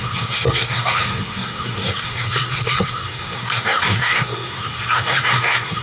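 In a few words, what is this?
kitchen knife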